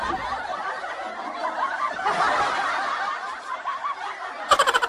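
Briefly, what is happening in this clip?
People laughing, a dense overlapping chuckling that runs on without a break.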